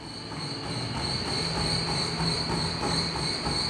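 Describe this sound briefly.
Motorised treadmill running at speed under a sprinting runner: a steady high whine from the motor and belt over a low rumble, with the runner's footfalls beating regularly.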